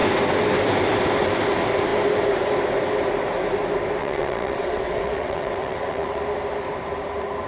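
Two coupled Class 150 Sprinter diesel multiple units running under power, their underfloor Cummins diesel engines giving a steady drone along with wheel and rail noise. The sound fades steadily as the train draws away.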